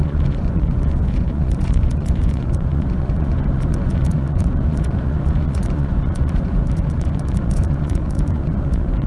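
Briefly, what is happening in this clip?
Steady in-cabin drive noise of a 2002 Fiat Punto 1.2 8-valve on snow: a low, even rumble of engine and studded winter tyres on the road.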